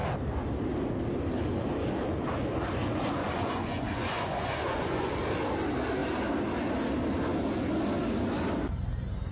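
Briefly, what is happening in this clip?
Blue Angels F/A-18 Super Hornet jet engines running loud and steady as a jet takes off and climbs past, the pitch rising and falling slowly as it moves.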